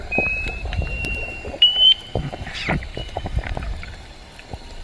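Recording played as the 'Arctic ping': a low rumble with scattered knocks and clicks, and three short high steady tones in the first two seconds, the last rising slightly in pitch.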